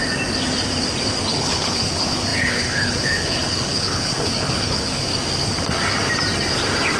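Forest insects droning steadily at a high pitch, with a few short whistled calls about two and a half seconds in and a single click about five and a half seconds in.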